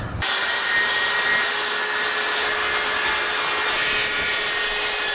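Circular saw cutting quarter-inch plywood into strips: a steady motor whine over the noise of the blade going through the wood. It starts abruptly about half a second in.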